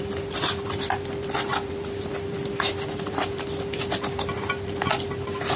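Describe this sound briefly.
Slime full of beads and glitter being mixed in a glass dish: irregular clicks, clinks and scrapes.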